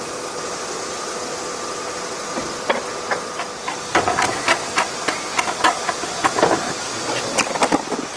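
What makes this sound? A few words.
skateboard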